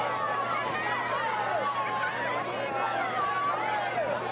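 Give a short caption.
Football crowd and sideline players shouting and cheering during a play, many voices overlapping, over a steady low hum.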